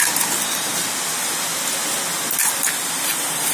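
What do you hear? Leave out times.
Aluminium walking frame lifted and set down on a dirt path.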